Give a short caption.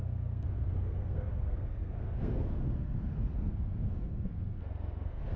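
Auto-rickshaw (tuk-tuk) engine running steadily under way, heard from inside the open cab, with wind and road noise.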